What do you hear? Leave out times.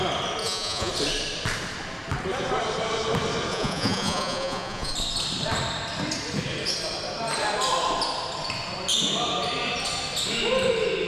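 Basketball bouncing on a gym floor during live play, with repeated sharp bounces, and players' voices calling out, echoing in a large hall.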